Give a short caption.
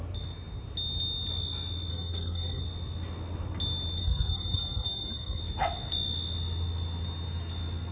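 Outdoor ambience: a steady high-pitched tone cuts in and out, with fast light ticking above it and a steady low rumble underneath.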